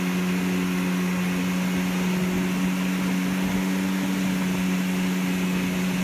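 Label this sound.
motorboat engine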